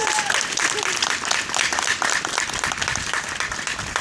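Crowd applauding at the end of a speech, with clearly separate claps that thin out toward the end. A long held shout trails off in the first half second.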